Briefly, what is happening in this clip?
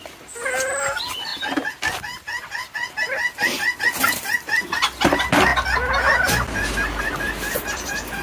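Serama bantam chickens clucking.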